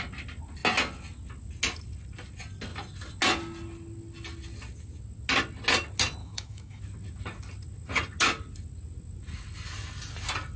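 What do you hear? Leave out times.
Scattered clicks and metal knocks from handling a breaker panel's sheet-metal dead-front cover.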